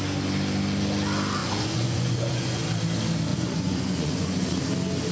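Motor of a large wheeled metal fish-shaped art vehicle running steadily as it rolls along a street, with a slight change in its pitch about one and a half seconds in.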